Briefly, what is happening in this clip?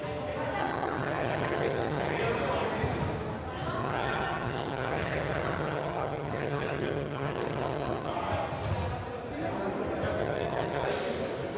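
Indistinct chatter of several voices echoing in a large sports hall, with repeated thuds of balls bouncing on the hard floor.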